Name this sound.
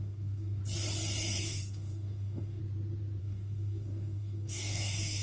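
breathing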